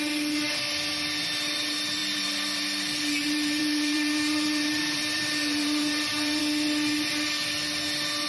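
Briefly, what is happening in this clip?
Air-cooled CNC router spindle running at a steady high speed while its bit routes grooves in a wooden board: a constant whine over the hiss of cutting, swelling slightly in loudness a few times.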